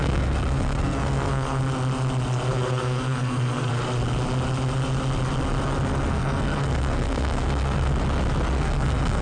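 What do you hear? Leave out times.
Yuneec Q500 quadcopter's electric motors and propellers running in flight, a loud, steady hum from close up that is clipped and distorted.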